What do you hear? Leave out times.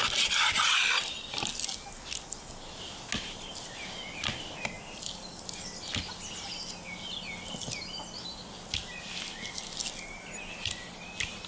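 Large chef's knife cutting raw meat on a wooden cutting board.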